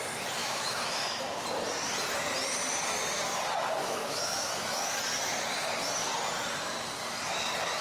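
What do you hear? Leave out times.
Several modified-class electric RC off-road buggies racing together, their motors whining up and down in pitch as they speed up and slow through the corners, over a steady hiss.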